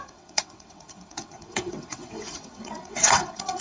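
Small plastic clicks and taps from a plastic pry tool and parts inside an open laptop, with two sharp clicks about half a second apart near the end.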